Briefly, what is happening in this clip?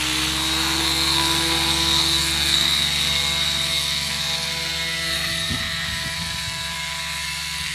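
XLPower 550 electric RC helicopter spooling up.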